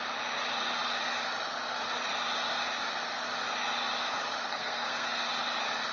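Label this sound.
heat gun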